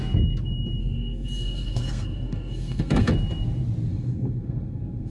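Automatic drive-through car wash machinery heard from inside an SUV's cabin, with the engine idling. A steady low hum runs under a thin high whine that stops about two-thirds of the way through, with a click just after the start and a short louder burst a little past halfway.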